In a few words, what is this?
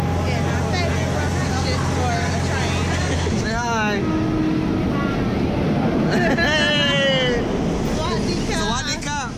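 train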